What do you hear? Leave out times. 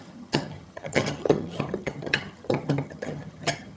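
Irregular metallic clicks, clinks and knocks of tools and the metal arm parts of an old Midgard articulated lamp being handled as it is unscrewed and taken apart, over a faint low hum.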